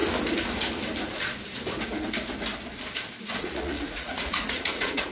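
High-flyer pigeons cooing in a low warble, with many sharp clicks and taps scattered through.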